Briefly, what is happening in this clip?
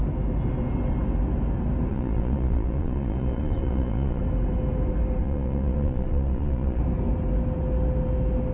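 Jet airliner cabin noise during the descent to land: a steady rumble of engines and rushing air, with a steady hum and a fainter high whine on top.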